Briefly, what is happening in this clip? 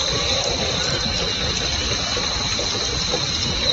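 Night insects calling in a faint, steady, high-pitched chorus.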